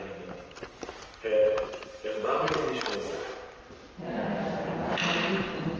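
A man's voice speaking the liturgy of the Mass in phrases with short pauses, in a church with some reverberation.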